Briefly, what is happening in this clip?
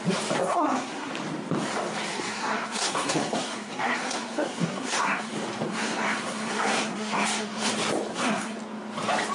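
Belgian Malinois biting into a padded protection bite suit and thrashing its head, making repeated irregular scuffs and knocks. The dog's vocal sounds and a man's voice come in at times.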